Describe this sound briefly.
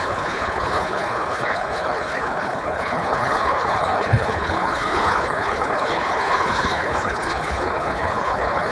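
Basketball game in a packed arena: constant crowd chatter, a ball bouncing on the hardwood court and sneakers squeaking.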